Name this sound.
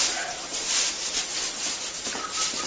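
plastic bag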